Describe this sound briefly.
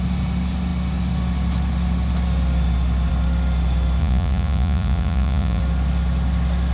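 Log truck's diesel engine running steadily while it drives the hydraulic knuckle-boom loader crane as the grapple swings and lifts logs.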